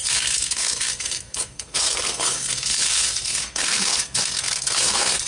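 Aluminum foil crinkling in irregular bursts with short pauses as it is pressed and folded by hand around the rim of a cast-iron Dutch oven lid.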